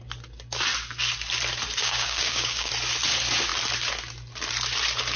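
Thin plastic zip bags of diamond-painting drills crinkling as they are handled and shuffled, starting about a second in and easing off near the end.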